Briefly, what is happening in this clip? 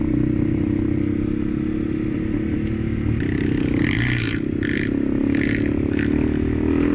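ATV engine running under way on a dirt trail, heard from the rider's seat.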